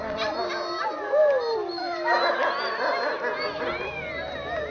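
A wolf pack howling in chorus: long howls gliding up and down in pitch, with one falling howl about a second in, then many voices overlapping from about two seconds in.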